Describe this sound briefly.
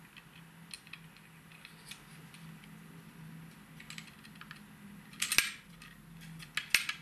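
Handling noise from two trolling rods, a Kaida XP Boat Achab and a Black Hole Interceptor, held together in one hand: light scattered clicks of the blanks and metal guides touching.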